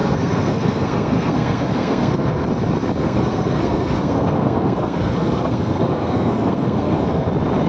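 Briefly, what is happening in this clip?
Steady engine drone and wind rush of a moving vehicle, unbroken throughout.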